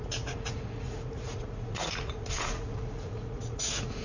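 Marker strokes on paper and a paper sheet sliding on a cutting mat: a few short scratchy strokes, the sharpest about halfway through, over a steady faint hum.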